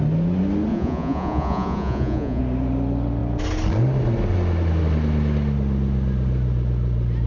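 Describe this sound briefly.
McLaren 12C's 3.8-litre twin-turbo V8 being revved while stationary.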